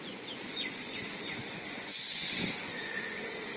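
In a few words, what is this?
train air brake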